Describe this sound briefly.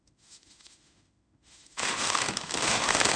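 Snack wrappers crinkling and tearing in gloved hands.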